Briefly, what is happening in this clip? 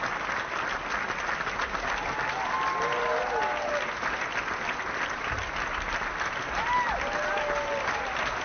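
Theatre audience applauding steadily through the curtain call, a dense, loud clapping, with a few voices whooping and calling out above it now and then.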